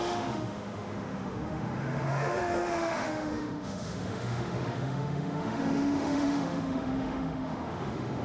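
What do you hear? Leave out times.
Race car engines on a dirt oval, revving up and falling off again and again as the cars run laps.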